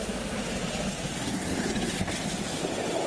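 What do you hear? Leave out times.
BR Standard Class 7 steam locomotive 70000 Britannia passing at speed just beneath, a loud, steady rushing rumble.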